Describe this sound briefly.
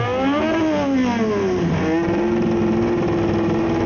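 Midget race car engines revved over and over.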